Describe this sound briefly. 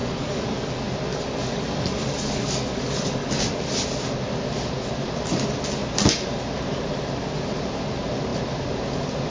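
Cardboard shipping box being handled and its flaps pressed closed.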